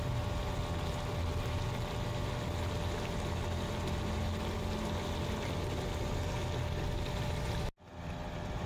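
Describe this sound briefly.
Steady hiss of chicken curry cooking hard in an open aluminium pressure cooker over a burner, with a metal spoon stirring and knocking against the pot.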